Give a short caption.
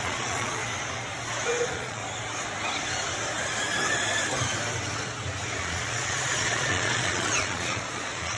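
Several 1/8-scale electric RC truggies racing on a dirt track, their motors whining and rising and falling in pitch with the throttle over a steady rushing noise.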